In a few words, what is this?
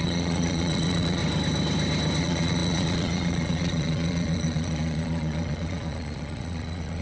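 tractor engine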